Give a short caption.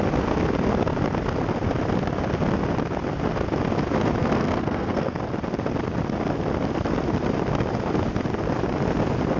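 Steady wind buffeting a camera mounted on the outside of a moving car, mixed with tyre and road noise on wet asphalt.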